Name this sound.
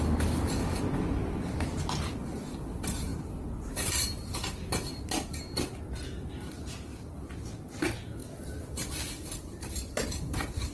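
lawn edger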